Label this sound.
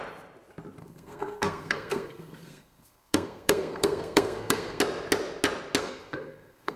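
hammer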